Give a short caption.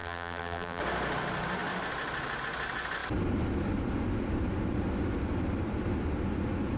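SsangYong Rexton engine idling with the air conditioning on after a refrigerant recharge, heard in two joined clips.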